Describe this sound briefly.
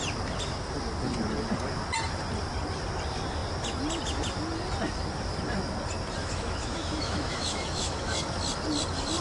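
Mottled duck ducklings peeping.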